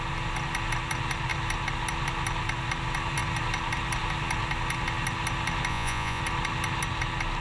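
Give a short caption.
Magni M-22 Voyager gyroplane's engine running at a steady, even speed, with a fast, even ticking over the drone.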